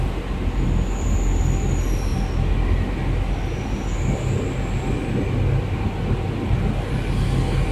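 Steady low electrical hum over a rumbling noise bed, as from mains-powered equipment running. A faint high whine rises and fades twice in the first half.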